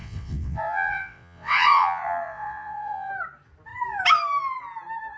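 Small dog howling: a short note, then two long howls that slide down in pitch, each lasting about two seconds.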